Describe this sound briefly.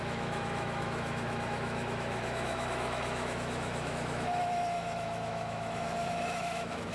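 Simplicity Legacy 4x4 garden tractor's Kohler 27 horsepower gas engine running steadily.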